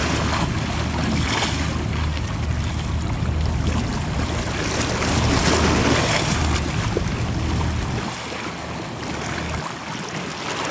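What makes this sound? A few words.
ferry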